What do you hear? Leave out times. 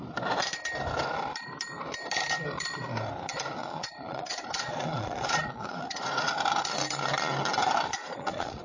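Two metal spinning battle tops whirring and ringing as they spin together in a ceramic plate.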